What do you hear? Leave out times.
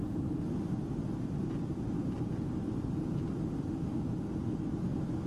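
Boeing 737-300 cabin noise in descent, heard at a window seat beside the wing: the CFM56-3 turbofans and the airflow make an even, unbroken rumble with a faint steady hum above it.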